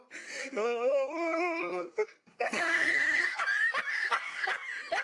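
Laughter: a long, wavering high-pitched laugh, then a run of quick ha-ha bursts about four a second.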